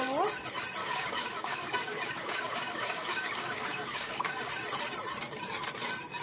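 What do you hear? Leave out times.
Wire whisk beating a thin liquid in an aluminium saucepan: a continuous rapid scraping and clinking of the wires against the metal pot as the mixture cooks and thickens.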